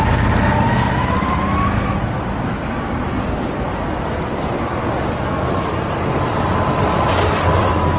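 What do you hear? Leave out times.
Street traffic.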